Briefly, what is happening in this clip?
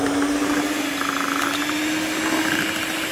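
Electric hand mixer running steadily, its beaters whirring through thick chocolate cake batter.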